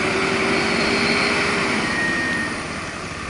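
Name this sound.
truck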